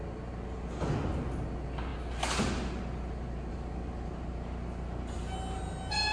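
R160 subway car doors sliding shut, with two thuds and hisses about one and two and a half seconds in. Near the end the train's traction motors begin a whine of several steady tones as it starts to pull out.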